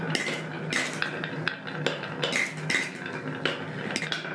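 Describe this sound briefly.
Glass marbles rolling down a pine HABA wave-groove slope and a wooden chute: a steady rolling rumble with dense rattling clicks as they knock against the wooden groove walls and clink against each other in a plastic catch bowl.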